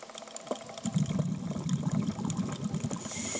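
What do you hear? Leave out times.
Scuba diver breathing through a regulator underwater: a short hiss on each inhale.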